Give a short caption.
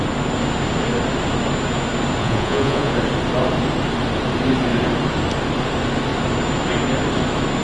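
Steady hum and hiss of running medical equipment in a laser eye-surgery room, even and unchanging, with a faint steady high-pitched whine on top.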